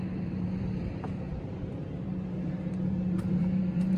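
A steady low hum from a running engine or motor, with a few faint clicks.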